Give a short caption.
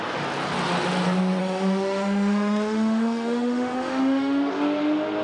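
Porsche 997 GT2 and GT3 flat-six engines accelerating hard, one car after another. Each climbs in pitch through a gear, drops at the upshift and climbs again.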